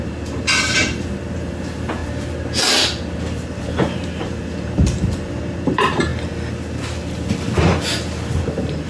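Two noisy bursts of breath through a person's nose, a short one about a second in and a loud one about three seconds in. Then come a few sharp clunks and clinks as a glass serving bowl is set down on a wooden table among the plates.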